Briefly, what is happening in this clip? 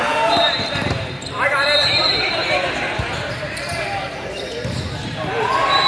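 Indoor volleyball game in a gym hall: players calling out and spectators talking, thuds of the ball being hit and bouncing, and short high sneaker squeaks on the court floor, all echoing in the hall.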